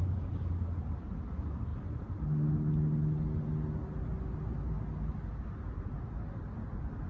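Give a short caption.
Steady rumble of road traffic.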